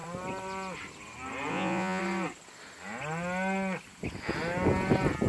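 Cattle from a herd of cows and calves mooing: three drawn-out calls, about a second each, one after another, each rising and then falling in pitch. A rougher rustling sound follows near the end.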